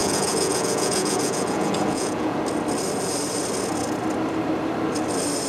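Metal lathe turning an aluminum workpiece while a roughing tool cuts it down: a steady machine hum under a high hiss that breaks off briefly twice.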